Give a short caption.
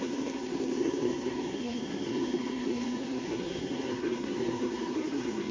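Work Sharp electric belt sharpener running with a steady motor-and-belt hum as the steel paper-cutter blade is run across the abrasive belt to sharpen its slight bevel.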